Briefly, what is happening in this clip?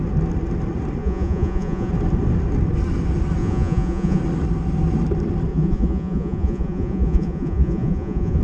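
Steady rush of wind and road noise from a racing bicycle at speed: tyres on pavement and drivetrain whir under wind buffeting the microphone.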